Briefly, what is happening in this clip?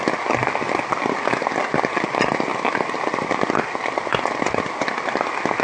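Steady rain falling, a dense patter of countless small drops hitting the lake surface and ground.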